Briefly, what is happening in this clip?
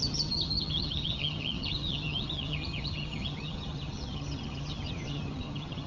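A songbird singing.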